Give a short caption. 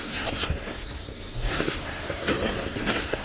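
Night insects singing, crickets among them.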